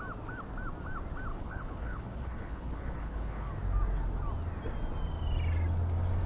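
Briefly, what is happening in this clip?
Waterbirds calling over the bay.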